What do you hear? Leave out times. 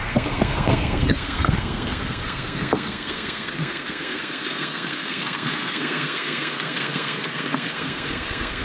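Steady rush of a small mountain stream and waterfall.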